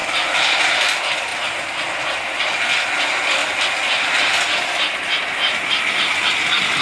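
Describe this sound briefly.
Vintage American Flyer toy trains running on tinplate track: a continuous rattling clatter of small wheels over rail joints with the whir of their electric motors. The loudness swells and eases as the trains pass nearer and farther.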